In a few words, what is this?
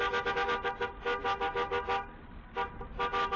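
vehicle horn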